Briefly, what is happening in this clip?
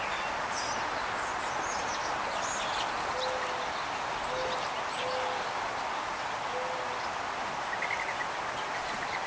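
Songbirds chirping with short, sharp calls at a feeding table.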